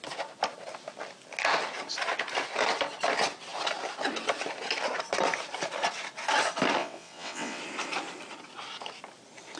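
Cardboard packaging rustling and scraping as an aluminium frying pan is pulled out of its box, with irregular taps and knocks, the sharpest about one and a half seconds in.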